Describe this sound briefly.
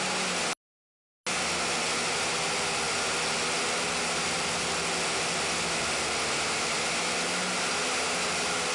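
JJRC H29G quadcopter's motors and propellers running steadily, recorded by its own on-board camera: a dense hiss over a low hum whose pitch wavers slightly.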